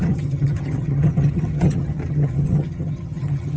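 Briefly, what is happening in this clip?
Car driving on a dirt road, heard from inside the cabin: a steady low rumble of engine and tyres with uneven swells in loudness.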